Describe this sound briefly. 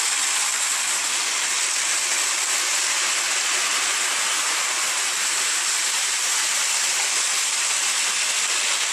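Battery-powered Tomy toy trains running on plastic TrackMaster track: a steady, even whirring hiss of small motors, gears and wheels.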